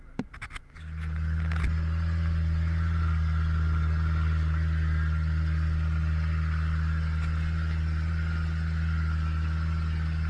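Engine of a small Suzuki 4x4 running at a steady speed, heard as a loud, even drone inside the cab. It comes in suddenly about a second in, after a few scattered knocks.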